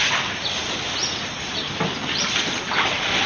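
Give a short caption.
Holstein-type dairy cows eating fresh-cut grass from a concrete feed trough: rustling and tearing of the grass and chewing, with scattered short clicks and knocks over a steady high hiss.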